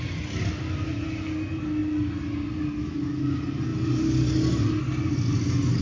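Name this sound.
engine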